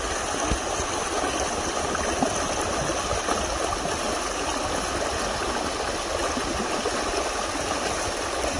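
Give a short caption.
Small forest stream running over a low step of stones: a steady rush and splash of water.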